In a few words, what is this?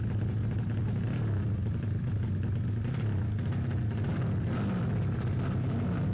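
motorcycle engine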